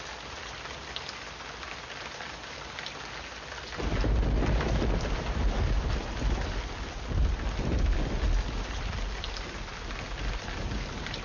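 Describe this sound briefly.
Steady rain with rolling thunder.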